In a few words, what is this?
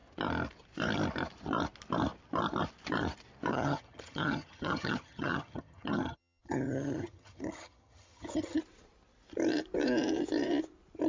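pig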